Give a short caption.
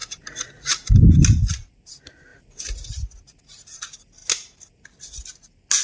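Plastic GraviTrax PRO height-tile parts being handled and pressed together: scraping and rubbing.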